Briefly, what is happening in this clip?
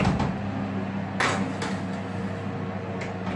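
A Hotpoint built-in oven door being pulled open, a metal baking tray slid onto the wire oven rack with a run of clunks and scrapes.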